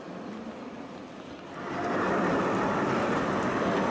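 Street noise with a tram in the distance, then about two seconds in a much louder steady running noise as an Oslo SL95 articulated tram passes close by: wheels on rails and traction motors.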